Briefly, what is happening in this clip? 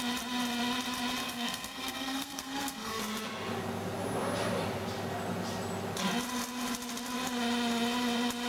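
Robotic MIG/MAG welding arc laying a seam on a steel axle tube: a steady, loud buzzing hum.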